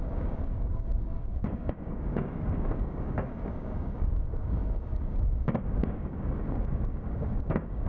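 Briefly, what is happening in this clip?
Aerial firework shells bursting in quick succession: a continuous low rumble with frequent sharp bangs and their echoes.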